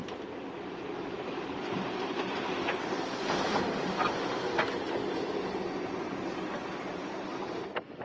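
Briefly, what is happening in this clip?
Wind and sea noise aboard a sailboat in rough weather, with frequent knocks and rattles of gear.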